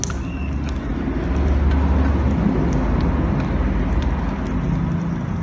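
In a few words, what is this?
ambient noise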